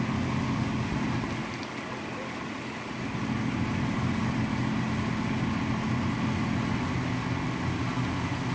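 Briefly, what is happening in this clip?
Steady engine drone with a constant low hum, typical of fire apparatus running at the scene.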